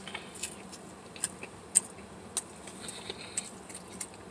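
A person chewing a bite of a bread bun close to the microphone, with small irregular mouth clicks, over a faint steady low hum.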